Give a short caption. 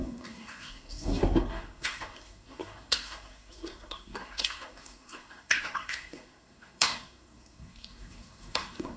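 Close-up mouth sounds of a person eating meat off a bone by hand: chewing, sucking and lip-smacking, heard as irregular clicks and smacks, a few sharper than the rest.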